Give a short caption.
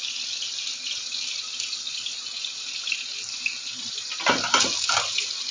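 Kitchen cooking sounds.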